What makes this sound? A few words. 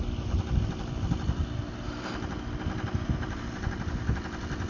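model airplane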